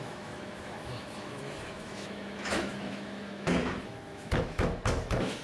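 Sharp knocks and clatters of hard objects being set down or banged over a steady background hum: one knock a little before the middle, another about a second later, then a quick run of four or so.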